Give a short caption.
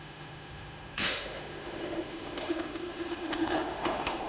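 Small HOn30 model locomotive running on the layout's track.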